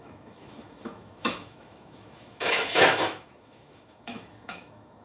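Wooden spatula knocking and scraping in a frying pan of cream sauce set to reduce: a few light knocks, one louder clatter lasting nearly a second about three seconds in, then two more knocks as the spatula is laid across the pan.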